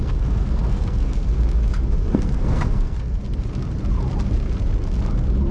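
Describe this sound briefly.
Vehicle driving on a wet dirt road, heard from inside the cabin: a steady low rumble of engine and tyres, with occasional sharp ticks and knocks.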